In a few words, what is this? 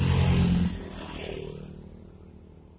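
motorcycle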